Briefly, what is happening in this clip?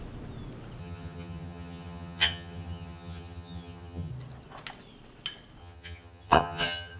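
Dishes clinking: a scatter of sharp clinks, some ringing briefly.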